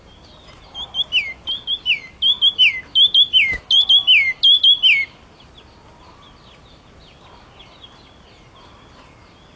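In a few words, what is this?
tit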